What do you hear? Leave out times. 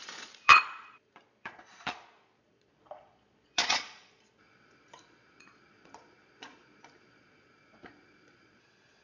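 Plastic packaging of frozen chorizo being handled, crinkled and cut open with scissors, with sharp clicks and knocks of the sausages and utensils against a glass bowl.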